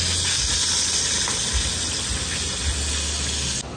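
Hot oil sizzling steadily in a small pan as a piece of fish fries on a portable gas stove; the sizzle cuts off abruptly near the end.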